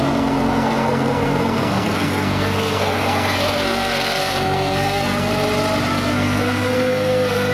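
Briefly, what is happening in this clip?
Polaris ATV engines running.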